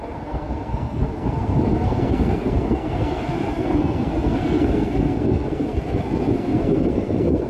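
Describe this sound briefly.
A double-deck electric regional train in push-pull formation passing close by, its coaches rolling over the rails.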